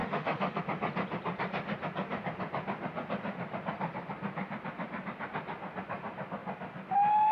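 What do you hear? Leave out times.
Steam locomotive exhaust beats, quick and even, fading as the train draws away.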